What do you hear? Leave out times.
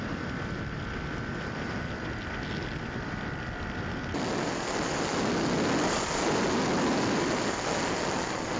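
Onboard sound of a Quanum Observer FPV plane in flight: wind rushing over the camera with the steady whine of its electric motor and propeller.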